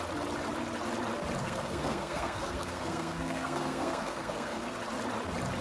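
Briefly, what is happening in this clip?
Water gushing steadily from a fountain spout, an even rushing and splashing flow with low gurgling notes that shift in pitch.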